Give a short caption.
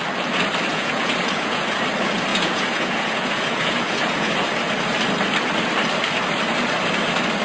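Nutrient water being poured into a styrofoam tub, splashing steadily.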